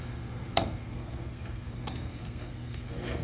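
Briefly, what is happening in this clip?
Steel knife blade, held on a 12-degree wedge, stroked across a diamond sharpening plate with a dry rasping scrape.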